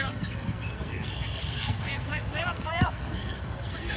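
Soccer field ambience: low wind rumble on the microphone, a quick series of short repeated calls from distant voices, and a single sharp thump about three seconds in.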